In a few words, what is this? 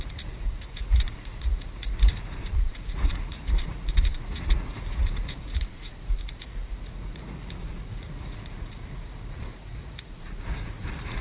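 footsteps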